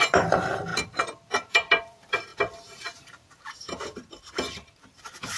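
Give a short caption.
A steel pry bar levered against a Toyota Sienna's front lower control arm and ball joint, checking the joint for play. Irregular scraping and clicking of metal on metal comes in several spells, with short pauses between them.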